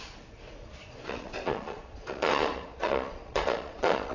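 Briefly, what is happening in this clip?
Plastic casing of a Samsung split air conditioner's indoor unit being handled and unclipped.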